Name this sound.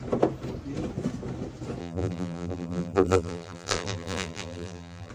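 plastic casing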